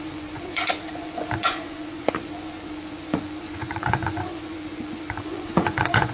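Open-end spanner on the camshaft pulley bolt of a VAZ-2111 eight-valve cylinder head, clicking against the metal as the camshaft is turned by hand to line up the timing mark. A few sharp metallic clicks, the loudest about a half and one and a half seconds in, over a faint steady hum.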